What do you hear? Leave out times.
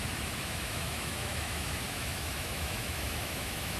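Wachirathan Falls, a large waterfall pouring heavily down a rock face into spray: a loud, steady, even rush of water.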